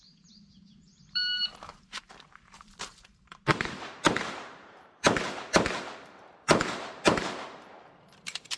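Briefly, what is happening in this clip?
Pistol shots from a Glock 43X fitted with a compensator, fired in quick strings, each crack trailing off in an echo.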